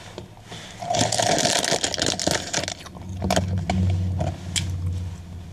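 Plastic pastry wrapper crinkling as it is handled close to the microphone, a dense burst of rustling about a second in, followed by scattered lighter crackles and clicks.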